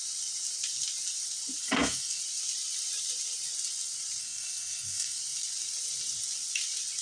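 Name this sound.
frying oil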